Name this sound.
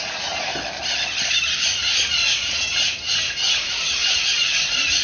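frying oil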